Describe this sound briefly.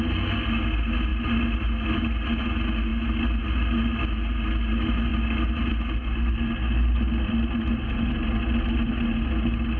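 Gyrocopter engine idling steadily on the ground, a constant low drone with a fixed pitch that does not rise or fall.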